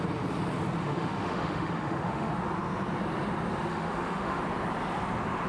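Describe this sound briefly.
Jet airliner engines on climb-out after take-off. First an Air France Airbus A320's CFM56 engines, loud overhead, their tone falling slowly in pitch as it draws away. After a sudden cut comes a steady rumble of another take-off.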